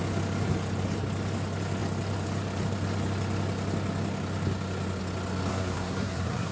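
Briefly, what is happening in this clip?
Sonalika tractor's diesel engine running steadily as the tractor drives along, heard close up from on board.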